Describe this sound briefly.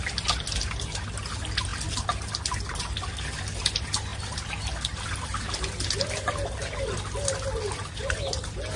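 Water trickling and dripping over the wet boulders of a stone bubbler fountain into its pebble basin, with a steady low hum underneath.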